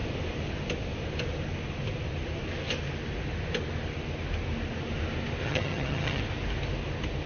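About six light, irregular clicks and taps from hands and tools working at a Toyota Crown's throttle body and throttle position sensor, over a steady low hum.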